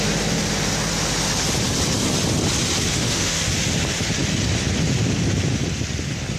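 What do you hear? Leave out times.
Diesel engine of a heavy tractor-trailer truck running under load as it drives through a flooded, muddy dirt track.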